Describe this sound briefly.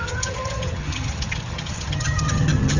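Steady rain falling on the path and grass.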